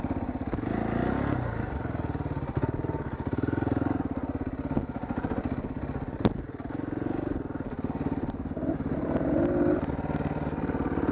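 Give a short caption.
Dirt bike engine running at low speed on a rocky trail.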